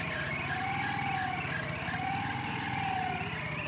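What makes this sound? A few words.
siren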